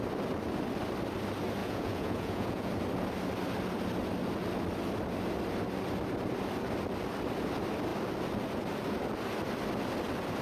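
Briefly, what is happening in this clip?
Steady wind rush over the microphone from riding at road speed. Underneath it is the low, steady hum of a Triumph Rocket 3 Roadster's three-cylinder engine at cruise.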